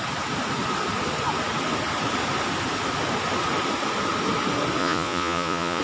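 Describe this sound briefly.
Rushing water of a rocky stream cascading over boulders: a steady hiss, with a faint steady high note running under it.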